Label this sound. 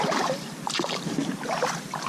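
water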